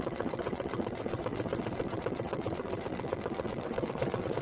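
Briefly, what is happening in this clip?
Computerized embroidery machine stitching out an appliqué design in the hoop, its needle running in a rapid, steady rhythm.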